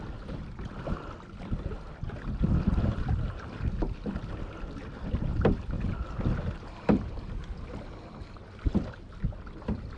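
Wind gusting on the microphone over water washing along the hull of a pedal-driven Hobie Mirage Pro Angler 14 kayak under way, with a few sharp knocks about halfway through and near the end.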